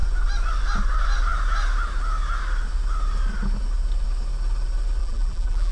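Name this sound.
buggy engine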